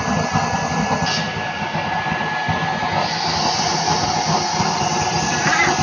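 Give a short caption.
Homemade used-oil burner stove with an electric blower fan, running steadily under a boiling pot: a continuous rumbling roar of forced-draft flame and fan with a thin steady whine.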